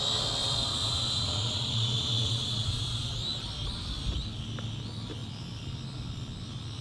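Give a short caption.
Syma X5UW quadcopter's four small motors and propellers whining steadily at a high pitch.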